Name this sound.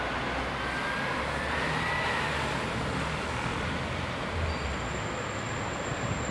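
level crossing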